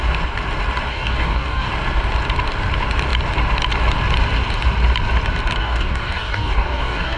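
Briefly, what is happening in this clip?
Motorcycle engine running at low speed, with wind on the microphone and tyres on a wet road.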